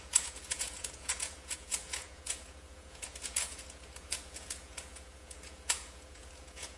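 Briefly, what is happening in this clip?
3x3 Rubik's cube being speedsolved by hand.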